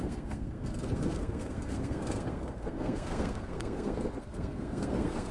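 Motorcycle running on a rough dirt track, with a steady low rumble of wind on the microphone and scattered faint knocks.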